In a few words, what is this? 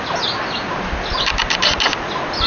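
birds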